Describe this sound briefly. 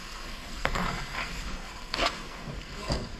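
A metal spoon stirring a frying pan of ackee, saltfish and vegetables, with a few scrapes and clinks against the pan over the food's sizzle.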